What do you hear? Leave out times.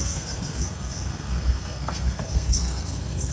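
Insects chirping in a high, uneven pulsing trill, over a steady low rumble.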